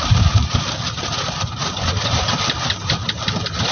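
A motor running steadily at idle, with faint clicks over it.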